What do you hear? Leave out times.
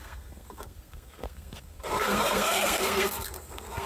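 Battery-powered RC rock crawler climbing a dirt-and-rock slope: its motor whirring and tires scraping and scrabbling over the ground.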